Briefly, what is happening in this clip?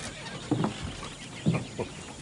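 Horses stirring in harness and under saddle.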